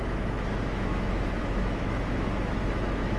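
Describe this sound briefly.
Steady hum inside a car's cabin from the car idling, with an even hiss over it.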